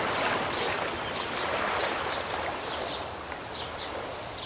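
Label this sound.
ocean waves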